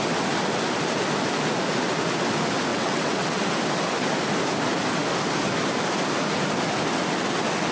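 Steady rushing of a fast-flowing mountain river, an even hiss that does not change.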